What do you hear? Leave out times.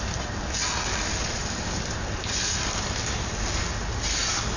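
Thick purple glutinous-rice biko sizzling in a hot pan as a spatula stirs and presses it.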